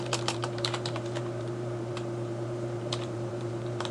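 Typing on a computer keyboard: a quick run of keystrokes in the first second or so, then a few single keystrokes spaced out, over a steady low hum.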